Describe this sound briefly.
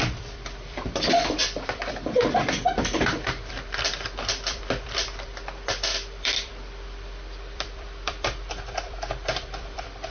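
Scattered clicks, taps and knocks of a plastic laptop case being handled, turned over and set down on a wooden table.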